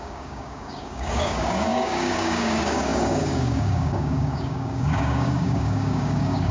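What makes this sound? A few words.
truck engine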